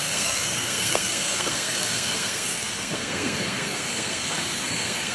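Steady hiss of escaping steam from standing steam locomotives, LMS Jubilee class 4-6-0 No. 45690 'Leander' among them.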